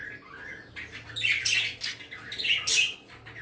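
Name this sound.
bird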